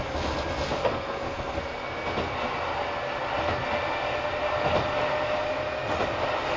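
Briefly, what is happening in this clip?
Kintetsu 2800 series electric train heard from on board while running, its motor whine slowly rising in pitch as it picks up speed. Under it runs a steady rumble of wheels on rail with scattered knocks over rail joints.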